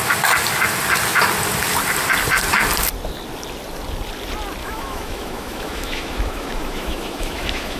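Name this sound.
duck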